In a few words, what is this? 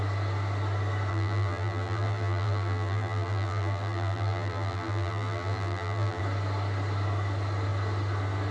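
dough mixer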